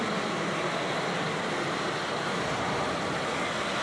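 Steady, dense din of a model-show hall: RC model trucks and machinery running amid crowd background noise.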